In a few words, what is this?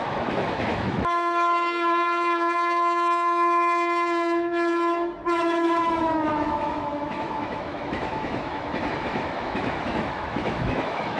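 train horn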